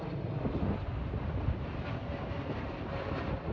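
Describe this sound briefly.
Jet airliner passing low overhead on final approach: a loud steady engine roar with a whine that drops slightly in pitch as it goes by.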